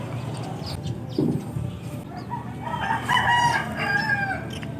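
A rooster crowing, with the clearest call about three seconds in.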